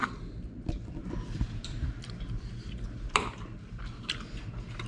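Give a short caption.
Close-up chewing and mouth sounds of a person eating, with a few sharp clicks of a metal fork, over a low steady hum.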